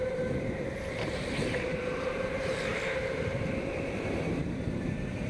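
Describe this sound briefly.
Go-kart engine running hard, heard from on board, its pitch wavering up and down as the kart lifts and accelerates through the corners, with higher squealing tones coming and going.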